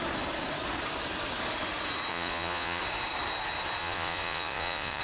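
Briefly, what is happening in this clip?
Jet airliner engines, a Boeing 757 on final approach to land: a steady rush of engine noise.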